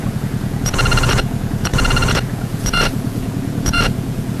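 A high-pitched beep repeating about once a second, the second and third beeps longer and pulsing, over a steady low rumble.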